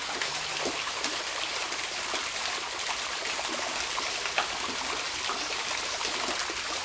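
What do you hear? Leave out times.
Small waterfall trickling down over rocks through a series of little plunge pools: a steady water sound dotted with small splashes and drips.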